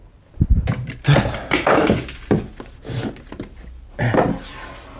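Clutter being handled on a shelving unit: a plastic ride-on toy car and other items lifted, set down and shifted. After about a second of quiet come irregular knocks and thunks, the loudest a little after one and a half seconds in, with rustling between.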